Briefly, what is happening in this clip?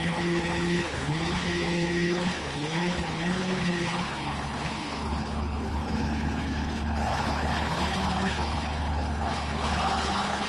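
Chainsaw cutting tree branches, revved up and down in repeated short bursts.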